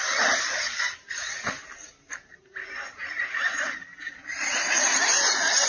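HPI Vorza electric RC buggy's brushless motor whining in bursts of throttle, its tyres hissing on loose dirt, with the loudest burst near the end. A single sharp knock about one and a half seconds in.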